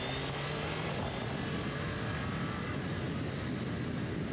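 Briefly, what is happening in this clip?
Triumph Tiger 660's inline three-cylinder engine accelerating.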